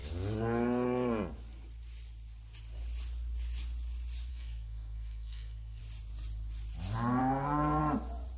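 Cattle mooing twice, two long moos that rise and then fall in pitch, about six seconds apart, over a steady low hum.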